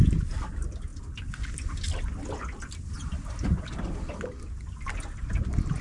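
Water lapping and trickling against a small aluminum boat's hull, over a low rumble that swells now and then, with scattered light clicks and knocks.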